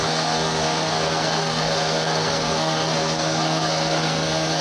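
Steady machine drone, like a motor or fan running without change: a constant hum under an even hiss.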